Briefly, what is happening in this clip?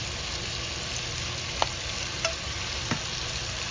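Beef and vegetables sizzling steadily in a frying pan while being stirred with a wooden spatula. A few short knocks break through.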